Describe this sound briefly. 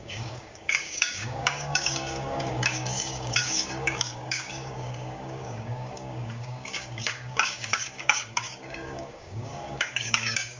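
Metal spoons scraping and clinking against steel plates as two children eat fast, in quick irregular taps and scrapes.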